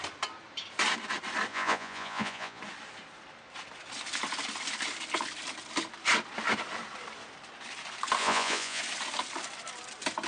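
Crushed ice tipped from an aluminium basin into a plastic bucket of lemon-mint juice, the pieces clattering and splashing, with louder rushes about halfway and again near the end.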